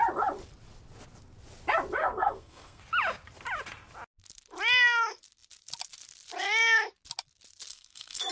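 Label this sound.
animals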